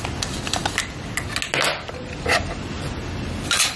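Nikon FE's rewind crank being turned to wind the exposed film back into its cassette at the end of the roll: a quick string of small clicks, with a few louder clacks from the camera body being handled.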